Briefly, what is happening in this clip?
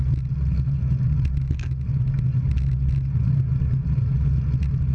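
Steady low drone of a moving road vehicle, engine and tyre noise on the road, with a few faint clicks and rattles.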